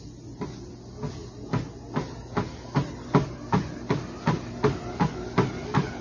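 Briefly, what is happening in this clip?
Treadmill speeding up under a runner.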